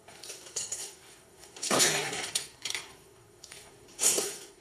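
Steel hand tools and parts clinking and clanking as they are handled, with the loudest clank about two seconds in and a few more clinks near the end.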